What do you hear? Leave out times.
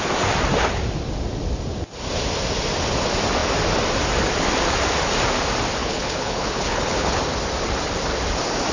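Small waves breaking and washing up on a sandy shore.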